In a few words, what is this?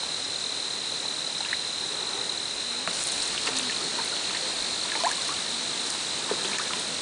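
insect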